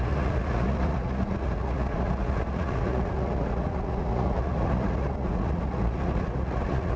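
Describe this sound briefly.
2016 Mazda MX-5 Club's 2.0-litre four-cylinder engine running hard at track speed, heard from inside the cabin under heavy tyre and wind noise. It is steady and loud throughout, and the engine note rises a couple of times later on.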